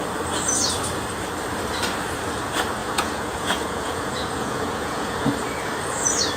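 Honeybees buzzing around an open hive in a low, steady hum, with a few light clicks around the middle. A bird gives a short downward chirp twice.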